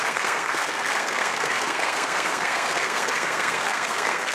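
An audience applauding steadily, the dense patter of many hands clapping at once.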